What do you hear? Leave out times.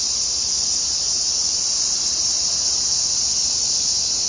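Insects droning in a steady, high-pitched chorus over a faint low rumble.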